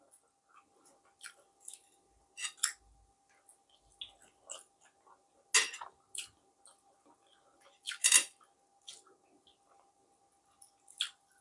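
Eating sounds from fried tilapia picked apart and eaten by hand: scattered short crunches, crackles and mouth smacks of crisp skin and small bones. The loudest come about five and a half and eight seconds in.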